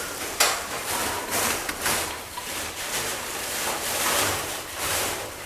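Paintbrush swishing over a cornice molding in repeated short strokes, a few a second, laying on a coat of mustard-coloured patina glaze.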